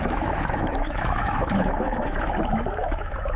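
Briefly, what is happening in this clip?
Fast creek water rushing and gurgling, heard through a camera held underwater.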